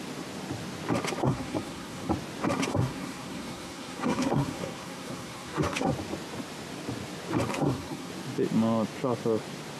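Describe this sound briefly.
Saito FA-72 four-stroke model aircraft engine, converted to spark ignition, being flipped over by hand at the propeller.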